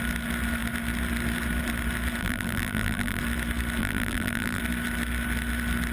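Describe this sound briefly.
Yamaha Apex snowmobile's four-stroke four-cylinder engine running at a steady cruising speed. It makes a constant drone with an unchanging hum and a low rumble underneath.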